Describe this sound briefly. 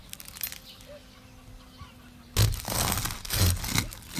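Crackling of a crusty baguette's crust as a serrated bread knife saws through it, in two bouts.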